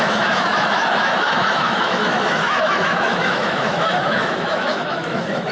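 Audience laughing: a crowd of many voices together, loudest at first and slowly dying down.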